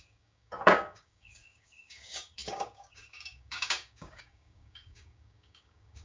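Clinks and taps of a measuring spoon against small spice jars and a mixing bowl as spices are measured out, with a sharp clink about half a second in and a few more over the next few seconds, then only faint ticks.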